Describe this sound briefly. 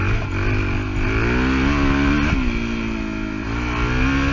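Suzuki DR-Z400E single-cylinder four-stroke dirt-bike engine under way, its revs rising and falling again and again as the throttle is worked. A few sharp knocks and clatter from the bike come through over the rough track.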